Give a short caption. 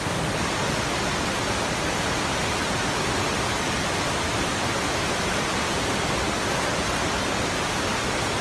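Whitewater rapid rushing over rocks: a steady, even rush of water that does not change.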